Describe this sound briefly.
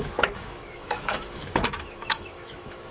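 Plywood guillotine-style chicken coop pop door being pulled up and dropped in its wooden track several times. It makes a string of irregular sharp knocks and clatters as it slides and lands, with its metal hinge latch and washer weights rattling.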